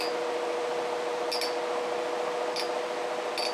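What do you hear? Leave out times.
Two Metal Fusion Beyblade tops spinning on a tray, a faint steady whirring hum, with about six sharp clicks as they strike each other.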